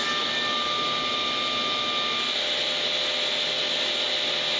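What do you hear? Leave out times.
Table saw running steadily with a motor whine, crosscutting small wooden frame pieces.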